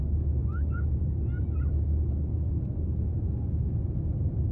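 Cabin noise of a Bombardier CRJ-900ER rolling along the runway after landing: a steady low rumble. A few brief high chirps come about a half to one and a half seconds in.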